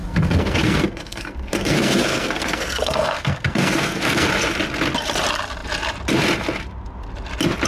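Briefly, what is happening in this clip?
Ice cubes clattering and rattling in a run of bursts as they are scooped from a freezer drawer into a clear plastic cup.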